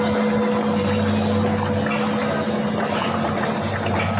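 Mung bean stew bubbling in a wok on a gas stove, over a steady low hum.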